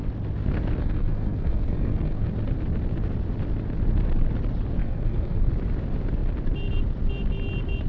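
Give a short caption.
Motorcycle running at road speed with a steady low rush of engine and wind.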